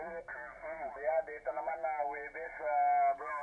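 Spanish speech coming in on a small mcHF-clone HF transceiver tuned to the 40-metre band, heard from the radio's speaker. The voice talks on without a break and sounds thin and narrow, with nothing of the upper frequencies.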